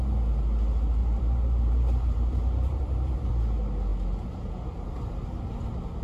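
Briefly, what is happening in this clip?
Citybus double-decker bus under way, heard on board: steady engine and drivetrain drone whose pitch rises and falls as the bus speeds up and slows.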